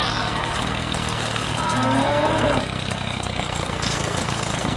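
A cow moos once about two seconds in, a falling call under a second long, over a steady low motor hum from the toy tractor's rock drill.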